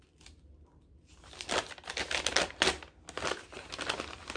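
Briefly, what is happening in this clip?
Wrapping on a small gift package being crinkled and torn open by hand.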